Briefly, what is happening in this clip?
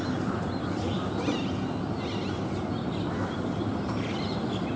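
Scattered chirps and a few quick rising whistles of small birds, over a steady low background rumble of outdoor environmental noise.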